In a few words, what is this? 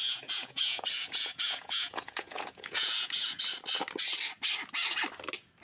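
coucal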